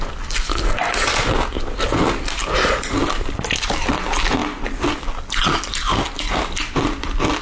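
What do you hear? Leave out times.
Shaved ice dusted with milk powder being bitten and chewed right at a clip-on microphone: a dense, uneven run of crisp icy crunches.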